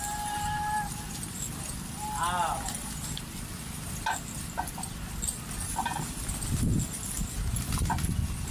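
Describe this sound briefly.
A large flock of domestic pigeons on a rooftop flapping and fluttering.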